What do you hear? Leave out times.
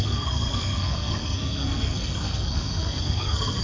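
Dawn chorus: scattered whistled bird calls.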